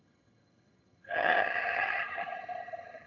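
A man taking one slow, deep breath through the mouth, starting about a second in and fading out over about two seconds, as a calming breathing exercise.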